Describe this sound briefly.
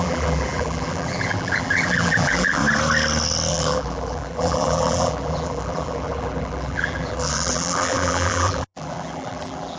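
Classic cars driven hard through a cone course on cobbles, engines revving up and down over and over as they accelerate, brake and turn, with tyres squealing at times.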